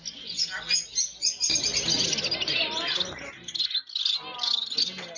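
A crowd of caged canaries chirping and trilling together in a dense, overlapping chorus, with people's voices talking underneath.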